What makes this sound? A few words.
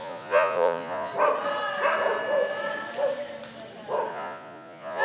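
dog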